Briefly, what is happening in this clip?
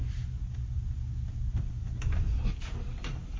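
Red hydraulic floor jack being pumped by its long handle to raise a car, with a series of short clicks and knocks from the strokes at uneven spacing over a steady low rumble.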